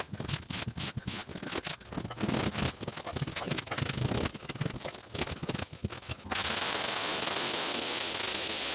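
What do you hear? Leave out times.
A rapid run of wet scraping and squeegee strokes over a waterlogged rug and the vinyl floor liner.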